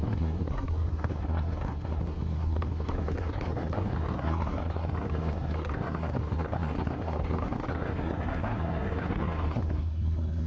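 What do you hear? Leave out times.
Light aircraft's engine and propeller running steadily in the cabin during the climb, a loud drone with wind rushing past.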